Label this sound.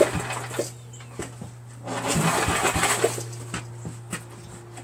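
engine recoil starter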